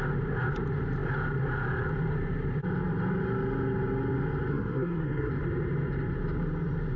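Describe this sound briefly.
Ford Crown Victoria's V8 engine running hard in a dirt-track race, heard from inside the stripped cabin. The sound is loud and steady, and its pitch eases and climbs a little in places as the throttle is worked through the turns.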